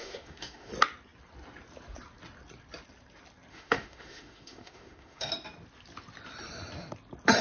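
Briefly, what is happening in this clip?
Dishes and utensils clinking at a meal table: a few scattered sharp clicks and knocks of chopsticks, bowls and a plastic plate.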